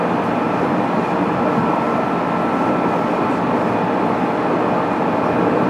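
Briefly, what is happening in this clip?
Running noise of a JR East 205 series electric train, heard from inside one of its motor cars: a steady wheel-on-rail rumble with a faint even whine, the train holding a constant speed.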